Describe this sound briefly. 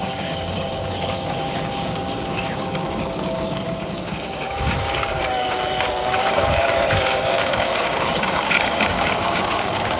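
Garden-railway model train running on outdoor track.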